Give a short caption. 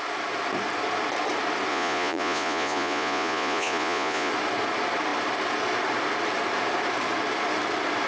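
A metal spoon taps and clinks against a glass spice jar and a steel cooking pot as spices are spooned and shaken into dal.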